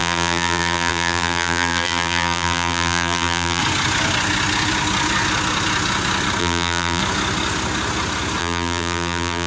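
Massey Ferguson 260 Turbo tractor's three-cylinder diesel engine running steadily at low revs as the tractor moves off, with a brief clink about one and a half seconds in, the engine growing a little fainter near the end.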